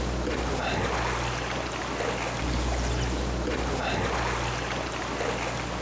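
River water rushing and lapping around a drift boat, with a steady low rumble beneath it.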